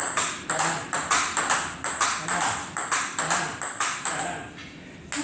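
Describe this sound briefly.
Table tennis rally.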